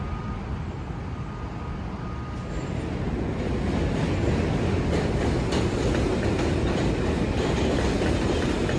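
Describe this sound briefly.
New York City subway train running past on elevated bridge track, its wheels rumbling over the rails.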